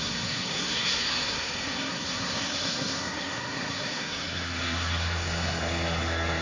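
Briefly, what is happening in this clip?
Cessna Citation Ultra's twin Pratt & Whitney JT15D turbofans running at taxi power: a steady high turbine whine over a rush of exhaust.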